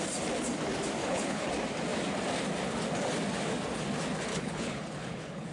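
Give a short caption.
Sotetsu electric commuter train running close by at speed: a steady rumble of wheels on rail with repeated clicks as the wheels cross rail joints.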